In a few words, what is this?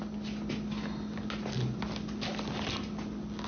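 paper handling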